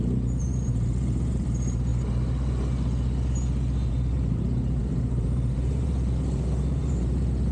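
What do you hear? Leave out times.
A car driving, with a steady low engine and road drone.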